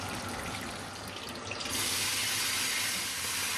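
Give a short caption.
Sole fish deep-frying in hot oil in a wok: a continuous loud sizzle.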